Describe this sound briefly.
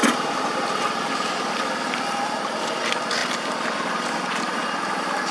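Outdoor ambience: a steady background hiss.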